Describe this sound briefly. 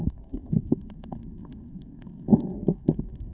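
Muffled underwater noise: low rumbling water movement with several dull thumps at irregular intervals.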